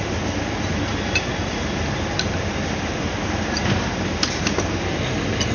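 A handful of short, sharp metallic clicks and clinks at irregular moments, the loudest a little past the middle, from the parts of a vehicle starter motor being handled and fitted together, over a steady background rumble.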